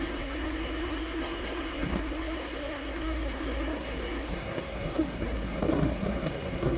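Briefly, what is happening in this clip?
Luxell electric hand mixer running steadily, whipping egg whites into meringue for macaron shells.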